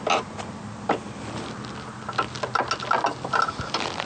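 Light, irregular metallic clicks and taps, bunched in the second half, from a cordless screwdriver with a socket extension being handled and set onto a battery hold-down nut.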